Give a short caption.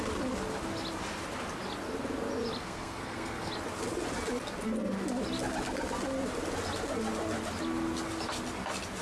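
Pigeons cooing in short, low, repeated notes, with faint high chirps of small birds and a few sharp clicks.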